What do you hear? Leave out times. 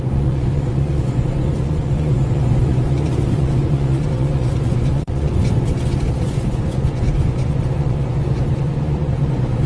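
Semi truck's diesel engine heard from inside the cab: a steady low idle.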